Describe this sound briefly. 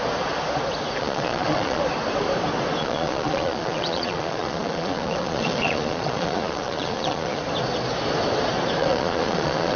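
Outdoor bush ambience: a steady rushing background noise with short bird chirps scattered through it and a faint, high, steady tone.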